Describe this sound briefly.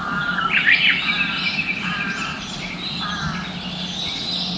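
Small birds singing faintly, with series of short repeated chirps and occasional trills, over a steady low hum.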